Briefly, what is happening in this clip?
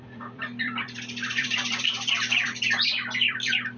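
Many pet parrots calling together.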